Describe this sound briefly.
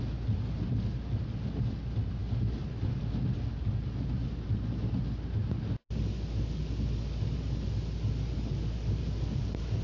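Heavy rain pelting a car's windscreen and roof, heard from inside the moving car as a steady hiss over a constant low rumble.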